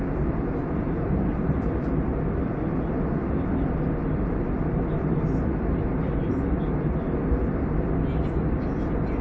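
Jet airliner cabin noise in cruise flight, heard by a window seat: a steady, even rush of air and engines, weighted low, with a few faint high ticks.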